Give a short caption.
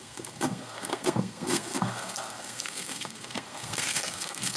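Fingers poking and squeezing slime, giving a dense, irregular run of short clicks.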